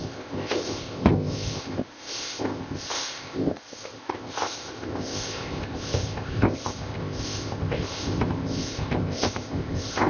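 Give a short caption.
Narrow-gauge steam locomotive running, heard from on board.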